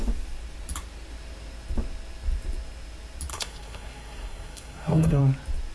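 A handful of separate computer mouse clicks, spaced a second or so apart, with a short hummed vocal sound from a man near the end.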